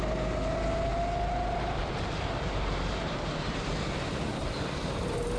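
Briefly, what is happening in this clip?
Go-kart engine running under race load, its pitch rising and falling as the driver brakes and accelerates through the corners, over a heavy low rumble.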